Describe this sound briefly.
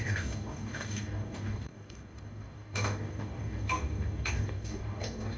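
Metal spoon and metal chopsticks clinking against a glass bowl as they stir through noodle broth: scattered sharp clinks.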